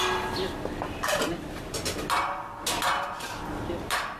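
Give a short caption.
Scattered metallic clinks and knocks from work on steel rebar.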